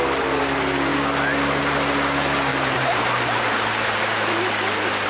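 A boat under way on open water: a steady rush of water and wind noise, with a low steady hum underneath that drops lower and fainter about three seconds in.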